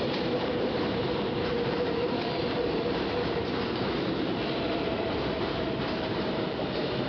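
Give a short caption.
R188 subway train of the 7 line running into the station along the platform: a steady rumble and clatter of steel wheels on the rails.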